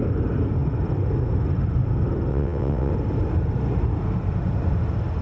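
Boeing 737-500's twin CFM56-3 turbofan engines at climb power just after takeoff, heard from the ground as a steady rumble with most of its weight low.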